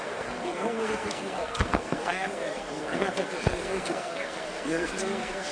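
Indistinct, low-level talking among several people away from the microphone, with a few sharp knocks or taps around the middle.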